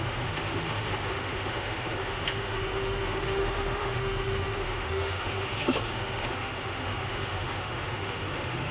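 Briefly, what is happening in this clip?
Hot oil sizzling steadily as breaded chicken pieces deep-fry in an aluminium kadai, with a few sharp clicks.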